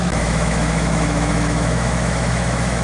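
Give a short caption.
Small crawler bulldozer's diesel engine running steadily as it clears and pushes soil.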